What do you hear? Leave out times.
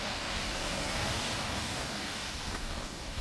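Waves breaking and washing up a shingle beach.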